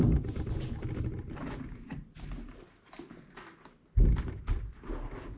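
Full-face motorcycle helmet set down on a table with a loud thunk, then handled and turned over with small knocks and rustles; a second thump comes about four seconds in.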